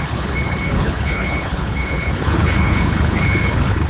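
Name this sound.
reversing alarm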